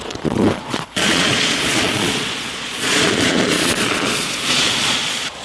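Water poured from a plastic container onto campfire ashes, hissing and splashing as the fire is doused. It starts about a second in, runs steadily for about four seconds and stops shortly before the end.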